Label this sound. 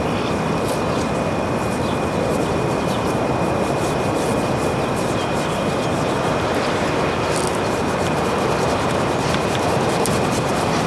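air conditioner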